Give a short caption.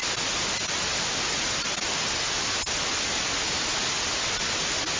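Steady white noise: an even, unbroken hiss, brightest in the treble, with no other sound over it.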